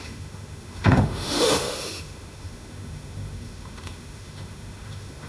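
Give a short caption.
Needle and embroidery thread pulled through stiff 14-count cross-stitch fabric.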